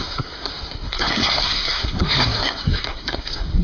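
Gusty wind rumbling on the microphone over water lapping and splashing, with a few small sharp knocks or splashes.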